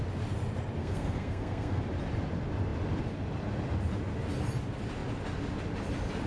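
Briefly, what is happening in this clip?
Norfolk Southern double-stack intermodal freight train's cars rolling past: a loud, steady rumble of steel wheels on the rails, with many brief high-pitched noises over it.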